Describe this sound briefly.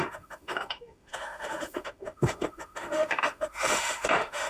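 Claw hammer driving nails into a wooden frame joint.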